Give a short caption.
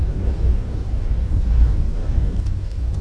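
Steady low rumble of road and engine noise heard from inside a moving car's cabin on a wet road.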